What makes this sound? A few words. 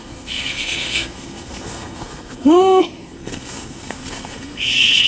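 cat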